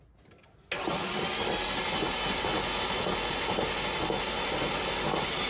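Starter motor cranking a BMW S50 inline-six with its spark plugs out for a wet compression test, after oil has been squirted into cylinder one. It starts suddenly about half a second in, a steady whirring with a regular pulse about twice a second.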